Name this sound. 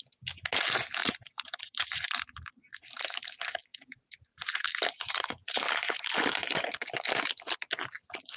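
foil wrapper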